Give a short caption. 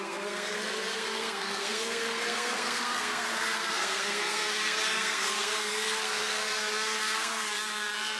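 Several dirt-track speedway race car engines running hard at high revs, their pitch wavering up and down continuously as they lap.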